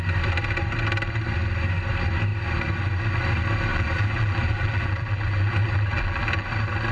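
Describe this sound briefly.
BMW GS adventure motorcycle's engine running steadily under way on a dirt track, heard from a camera mounted on the bike as a loud, even low drone.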